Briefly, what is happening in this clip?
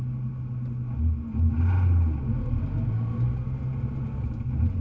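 Rally car engine idling steadily, heard from inside the cabin.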